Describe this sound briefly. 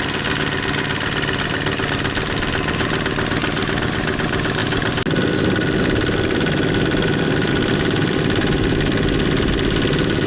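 Single-cylinder diesel engines of Kubota RT120 two-wheel power tillers running steadily under load while pulling trailers of rice sacks.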